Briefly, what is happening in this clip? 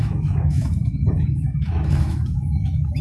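Car cabin while driving slowly: a steady low engine and road rumble, with scattered light clicks and small squeaks over it.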